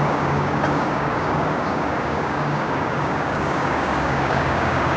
Paulista Avenue, Sao Paulo - São Paulo, Brazil - Av. Paulista
Paisagem Sonora da Avenida Paulista
Soundscape Paulista Avenue.
3 September, 21:30